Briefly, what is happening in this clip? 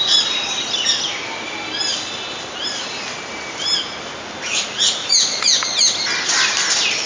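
Birds chirping in trees.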